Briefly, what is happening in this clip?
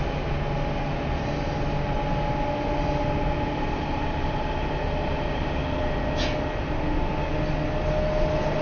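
Running sound of a Tobu 9000 series electric train, whose chopper-controlled traction motors give a whine that climbs slowly in pitch as the train gathers speed, over the steady rumble of wheels on rail.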